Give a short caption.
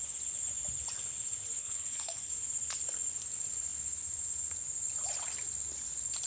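Steady high-pitched insect drone, with scattered rustling of leaves and twigs and brushing through undergrowth.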